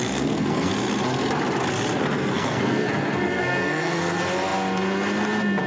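Demolition derby car engines revving hard in a steady din, one engine's pitch climbing and then dropping off near the end.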